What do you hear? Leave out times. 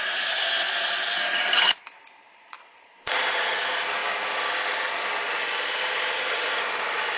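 Machine tools cutting aluminium plate. A milling machine drills in three short takes with a steady whine, split by brief silences and a few clicks.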